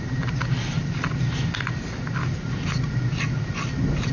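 Light scattered clicks and scrapes of a half-inch metal pipe being twisted by hand into a round pipe flange, over a low steady hum.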